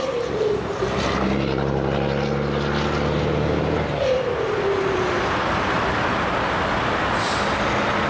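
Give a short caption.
DAF XF105.410 truck's straight-six diesel with an open, loud exhaust pipe, accelerating away through the gears.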